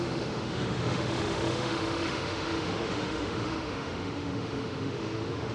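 A pack of dirt late model race cars running their V8 engines together around the track, heard as a steady, layered engine drone.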